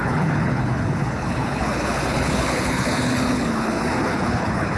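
Steady city traffic noise: a continuous low rumble with a faint engine hum partway through.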